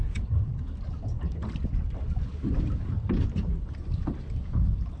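Wind buffeting the microphone on a small fishing boat, with a low steady rumble and two sharp knocks about a second and a half apart, the first one the loudest.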